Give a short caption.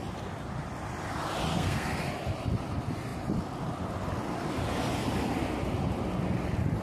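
Road traffic passing close by on a fast road, heard with wind rushing over the microphone of a moving bike-mounted camera.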